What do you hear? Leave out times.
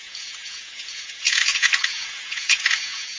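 Plastic clicks from handling felt-tip alcohol markers as one marker is put down and another taken up.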